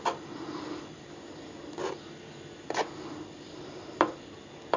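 Chopsticks stirring instant noodles in a small metal pot, knocking and scraping against its side: about seven light taps spread through, two of them close together near the end.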